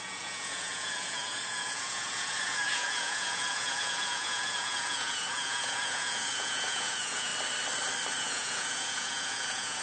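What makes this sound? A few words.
spin scrubber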